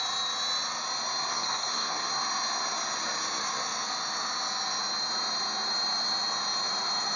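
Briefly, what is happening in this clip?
Electric motor and rotor of a Spark 435M RC model helicopter spooling up for take-off.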